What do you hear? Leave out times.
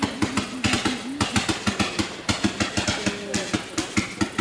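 Fireworks display firing continuously.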